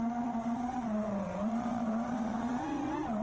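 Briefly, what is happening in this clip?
Brushless motors (T-Motor F60 Pro IV) and 5-inch tri-blade propellers of an FPV quadcopter whining in flight. The pitch wavers with the throttle.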